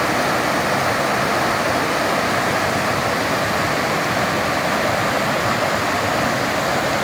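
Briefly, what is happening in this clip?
Mountain stream rushing over rocks as white water, a steady rush of water.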